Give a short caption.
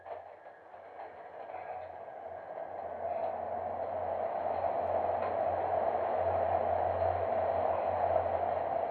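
Man-rated human centrifuge spinning up for a 4.4 G run.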